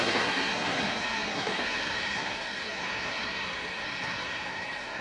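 Steel wheels of loaded coal hopper cars rolling over the rails as the end of the train passes, the noise slowly fading as the last car moves away.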